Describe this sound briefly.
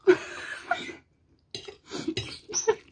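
Mouth sounds of people eating spicy instant noodles: slurping and breathy puffs in short, irregular bursts.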